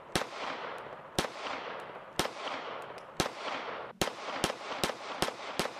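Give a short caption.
Girsan MC9 Disruptor 9mm striker-fired pistol firing.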